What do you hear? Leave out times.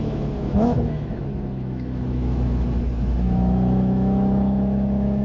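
2014 Nissan 370Z Nismo's 3.7-litre V6 under hard acceleration, heard from inside the cabin, climbing steadily through the revs around 5,000 rpm in third gear. The note falls away several times as the throttle is lifted for corners, with a few quick rev spikes.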